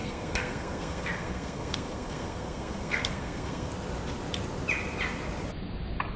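Small songbirds at a feeder giving short chirps, about half a dozen at irregular intervals, with a few sharp clicks among them, over a steady background hiss.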